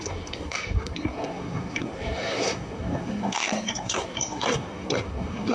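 A person chewing fresh raw greens close to the microphone, with crisp crunches and wet mouth clicks that come thicker and louder in the second half.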